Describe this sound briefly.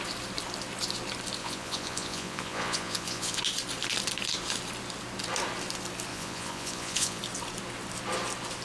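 Dachshund licking paste from a squeeze-tube treat held in a hand, with irregular wet tongue-and-lip smacks and clicks over a steady low hum.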